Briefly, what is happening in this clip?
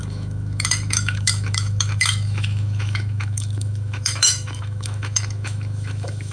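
A metal spoon clinking and scraping against a plastic cup, with chewing of a soft, chunky food between spoonfuls.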